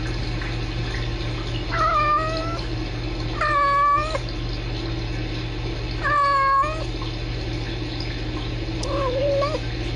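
Kitten calling: four short chirping meows of about half a second each, the last one softer, over a steady background hum.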